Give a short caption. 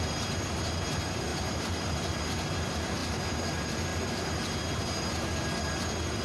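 Marine diesel engine running steadily under test: loud, unbroken engine-room noise with a deep low rumble and a few thin, steady high-pitched whines on top.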